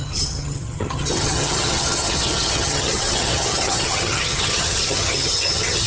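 Steady hiss of running water, like a tap left running, starting about a second in.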